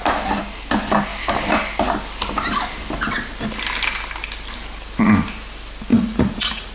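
A plastic tumbler cup with ice being handled and set down: a run of small clicks and knocks. Near the end come two short vocal sounds, like hums.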